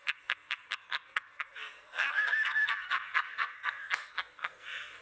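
A man laughing hard: a quick run of short ha's, about five a second, with a louder drawn-out stretch of laughter about two seconds in, then more quick ha's.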